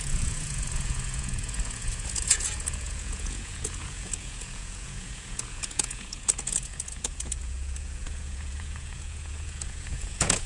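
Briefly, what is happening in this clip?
Mountain bike being ridden over snow, heard through a camera mounted on the bike: a steady low rumble with scattered clicks and rattles from the bike.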